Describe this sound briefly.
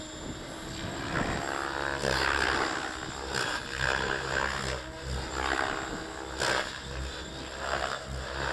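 Align T-Rex 700 radio-controlled helicopter flying, its rotor and motor sound rising and falling as it manoeuvres, with wind buffeting the microphone.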